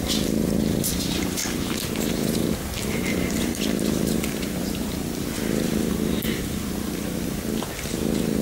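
Domestic cat purring softly and steadily, the purr swelling and easing with each breath, with scattered soft clicks over it.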